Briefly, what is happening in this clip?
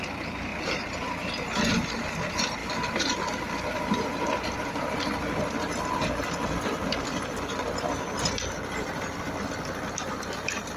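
Swaraj 744 FE tractor's three-cylinder diesel engine running steadily under load while driving a rotavator through dry soil, growing gradually louder.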